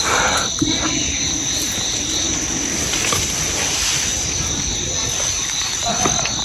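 Insects chirring steadily in the vegetation, a constant high-pitched buzz, with a few faint soft knocks.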